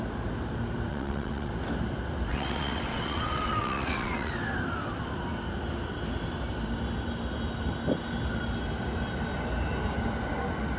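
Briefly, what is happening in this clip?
A JR East 209 series 500 electric train pulls away from the platform with a low rumble.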